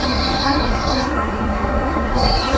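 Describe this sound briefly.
Small birds chirping and twittering continuously, many short high calls overlapping, over a steady low hum.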